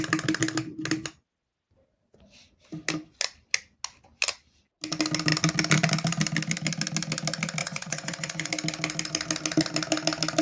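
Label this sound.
toy mechanism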